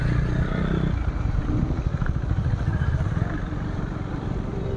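Motorcycle running as it is ridden through heavy rain on a wet street, with a steady low rumble.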